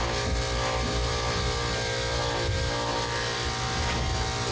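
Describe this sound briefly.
Electric dog grooming clippers running steadily while shaving a dog's coat.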